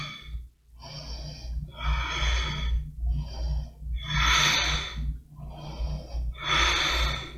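A woman breathing audibly in a steady rhythm of slow inhales and exhales, about seven breaths in and out, while she holds a seated yoga twist. A steady low hum runs underneath.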